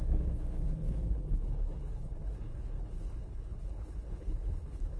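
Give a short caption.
Land Rover Defender 90's performance-tuned 2.5-litre turbo diesel with a three-inch straight-through stainless exhaust, pulling away and accelerating through the gears.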